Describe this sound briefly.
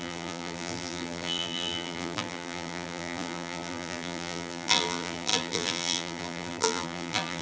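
Metal spoon stirring and scraping meat in a pressure-cooker pot over a steady sizzle, with scattered sharp knocks of the spoon against the pot.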